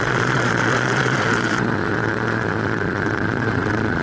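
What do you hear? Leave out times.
Aprilia RSV1000 Factory's V-twin engine running at a steady road speed, with wind and road hiss.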